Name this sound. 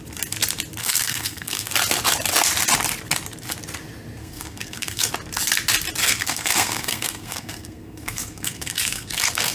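card pack wrapper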